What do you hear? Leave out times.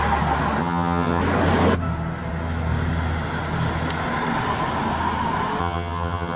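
Road noise from motor vehicles on the race route, a steady rumble with a hiss of tyres on asphalt.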